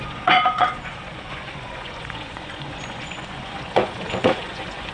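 A pot of braised chicken in soy-and-pineapple broth cooking on the stove, a steady hiss. A sharp ringing clink about half a second in and two more knocks near the end.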